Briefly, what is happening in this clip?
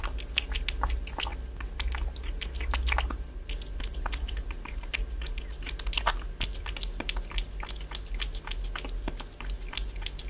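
Kitten eating chunks of raw meat from a bowl: a steady, irregular run of small biting and chewing clicks, close to the microphone.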